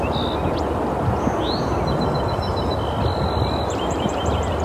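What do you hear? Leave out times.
Dawn chorus of several songbirds: many short rising chirps, whistles and buzzy trills, over a steady low background rumble.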